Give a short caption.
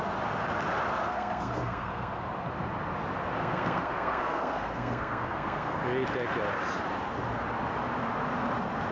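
Steady road traffic on a steel truss bridge: cars driving past on the roadway right beside the pedestrian walkway.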